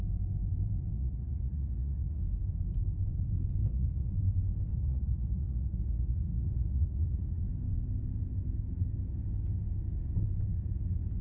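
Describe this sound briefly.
Steady low rumble of a moving car heard from inside it: engine and tyre road noise, unbroken throughout.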